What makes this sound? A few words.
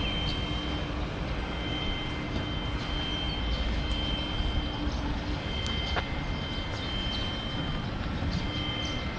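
ambient rumble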